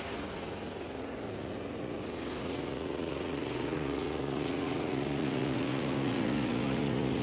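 Volvo FH16 pulling truck's diesel engine running flat out under heavy load as it drags a weighted pulling sled through the dirt. Its steady drone sags briefly about a second in, then recovers and climbs a little toward the end.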